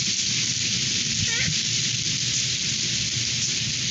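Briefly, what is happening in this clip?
Strong wind gusting over the microphone, a low rumble under a steady hiss of rustling leaves and branches.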